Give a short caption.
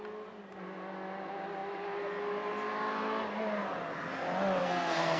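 Rally cars at full stage pace, engines revving high and falling away again and again with gear changes and lifts through a bend.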